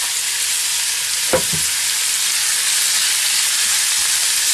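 Chopped onion and seafood sizzling in a frying pan, stirred with a silicone spatula; one sharp knock about one and a half seconds in.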